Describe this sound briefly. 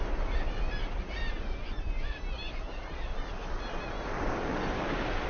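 Seagulls calling over breaking ocean surf.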